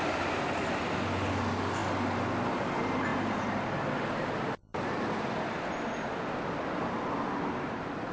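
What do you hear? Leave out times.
Steady street traffic noise.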